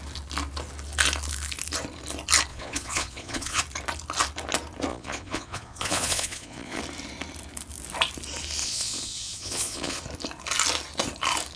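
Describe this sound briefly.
Close-miked crunching and chewing of crispy, sugar-coated deep-fried Korean corn dogs: many irregular crackles from bites into the battered crust.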